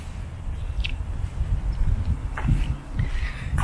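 Wind buffeting the microphone as a steady low rumble while walking outdoors, with a few faint short clicks.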